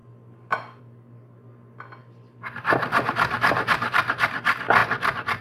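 Raw tapioca (cassava) root rubbed by hand against a grater: a run of quick rasping strokes that starts a few seconds in and cuts off suddenly near the end. A single sharp knock about a second in comes first.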